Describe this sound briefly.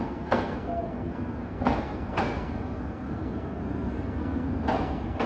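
Passenger train of LHB coaches rolling past a platform: a steady rumble of wheels on rail.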